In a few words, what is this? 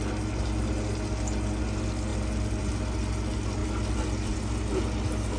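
aquarium pump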